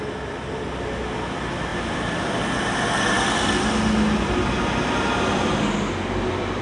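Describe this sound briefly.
Passenger train running along the platform.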